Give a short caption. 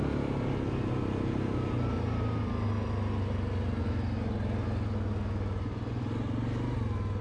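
Yamaha Grizzly ATV's single-cylinder engine running continuously at a fairly steady pitch while riding, with small rises and falls in pitch.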